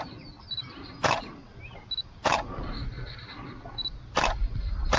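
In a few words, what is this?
clicks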